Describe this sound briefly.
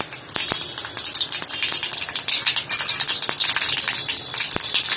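Mustard seeds and urad dal frying in hot oil in a kadai.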